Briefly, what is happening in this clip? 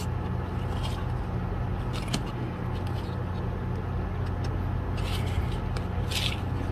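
Thin wooden dollhouse-kit pieces being pressed and fitted together by hand, giving a few faint scattered scrapes and clicks over a steady low hum.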